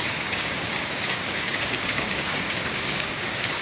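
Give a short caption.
Dime-size hail falling with rain, a dense, steady patter of stones hitting grass, stone and pavement. A few sharper single hits stand out here and there.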